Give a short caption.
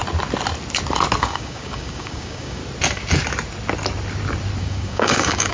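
Crackly handling noise as silicone pop-it pouches are handled and tipped out, with small polymer-clay slices rattling onto slime. It comes in two busy spells.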